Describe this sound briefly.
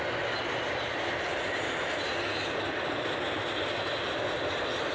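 Doublestack intermodal train's well cars rolling past: a steady noise of steel wheels on rail.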